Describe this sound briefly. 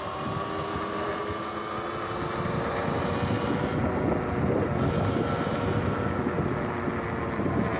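Sur-Ron Light Bee X electric dirt bike's motor whining as the bike accelerates.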